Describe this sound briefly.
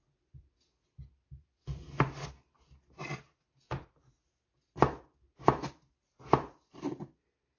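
Large kitchen knife slicing a raw potato into rounds on a plastic cutting board.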